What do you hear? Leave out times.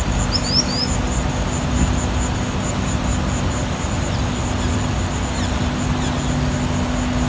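Crickets chirping outdoors at dusk in a steady, fast-pulsing high trill, with a few short high chirps in twos and threes, over a steady low hum.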